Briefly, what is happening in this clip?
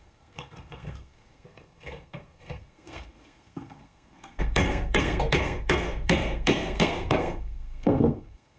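Hand-sanding pine wood with sandpaper on a block.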